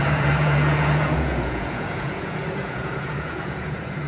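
Passing road traffic: motorbike and truck engines humming over tyre noise. It is loudest in the first second and a half as motorbikes pass close, then eases to a steadier, lower hum.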